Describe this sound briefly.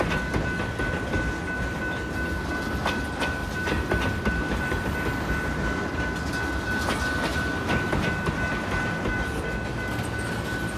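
Railway propane tank cars rolling past at a level crossing: a steady rumble with wheels clicking over the rail joints. The crossing's warning bell rings steadily.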